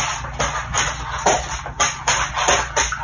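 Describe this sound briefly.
A dog's claws clicking and scrabbling on a hard floor as she spins chasing her tail.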